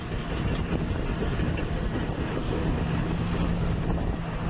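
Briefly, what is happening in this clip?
New Holland Kobelco E385C hydraulic excavator's diesel engine running steadily at idle.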